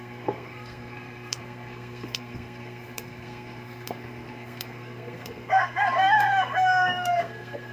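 A rooster crows once, about six seconds in; the crow is a single call lasting under two seconds. A few faint clicks are scattered around it.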